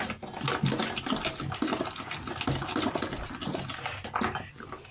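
Hand-held balloon whisk beating a thin cake batter in a bowl: a quick, irregular run of light clicks and taps as the wires hit the bowl.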